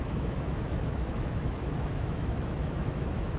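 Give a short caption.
Steady, even hiss of pink noise with no changes in level, the masking noise layer of a subliminal audio track.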